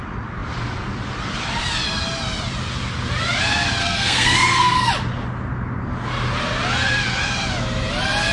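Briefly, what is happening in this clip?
Emax Eco II 2306 2400kv brushless motors of an FPV freestyle quadcopter whining, recorded on board the quad.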